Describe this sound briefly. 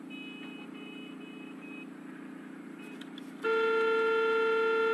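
Car horn sounding two long steady blasts with a brief break between them, far louder than the low steady drone of a car's cabin underneath.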